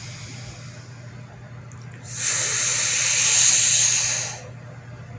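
A person breathing out hard through pursed lips: a steady breathy hiss of about two seconds starting midway, with a fainter out-breath at the start.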